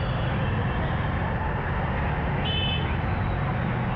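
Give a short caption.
Slow, dense city traffic on a wet road: a steady loud wash of engine and tyre noise.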